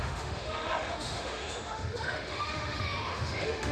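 Basketball being dribbled on a hardwood gym floor during a game, with spectators' voices in the large hall.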